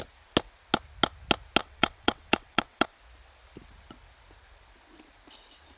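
Hand hammer striking a mild-steel belt buckle held in tongs on a small stake anvil. About eleven quick, sharp metallic blows come at roughly four a second and stop about three seconds in, followed by a few faint knocks.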